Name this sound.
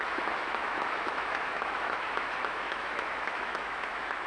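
applause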